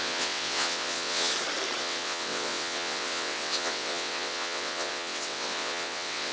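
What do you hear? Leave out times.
Steady outdoor hiss with a few faint, scattered ticks.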